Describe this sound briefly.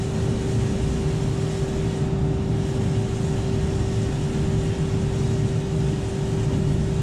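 Portable electric cement mixer running steadily, a constant motor hum over the low rumble of the turning drum while a batch of concrete is mixed.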